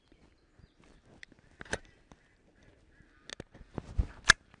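Metal clicks and clacks of a Walther-made Colt 1911 .22 LR pistol being handled, scattered through, with a low thump and then the loudest sharp clack about four and a half seconds in.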